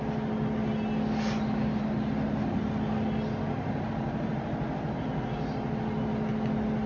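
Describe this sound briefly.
A steady low machine hum, even in level, with a few faint clicks now and then.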